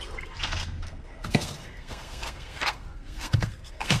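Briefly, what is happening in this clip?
Water splashing and dripping in a bucket as roasted eggplants are washed and squeezed by hand, in irregular splashes.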